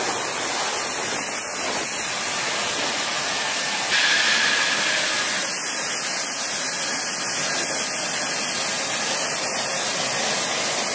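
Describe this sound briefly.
F-16 jet engine idling on the ramp: a steady, high-pitched whine over a loud hiss.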